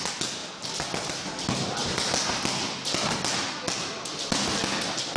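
Boxing gloves striking focus mitts in quick combinations: a run of sharp slaps, two or three a second, with short gaps between bursts.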